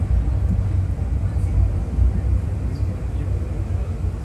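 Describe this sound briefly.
Running noise of a moving tram heard from inside the car: a continuous low rumble from the wheels and drive.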